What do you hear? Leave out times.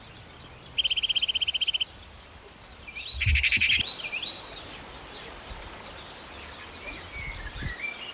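Several wild birds calling and singing.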